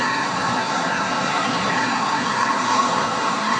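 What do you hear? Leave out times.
Blue diode laser engraver running an engraving job: a steady mix of whining tones from its gantry stepper motors and the laser head's cooling fan.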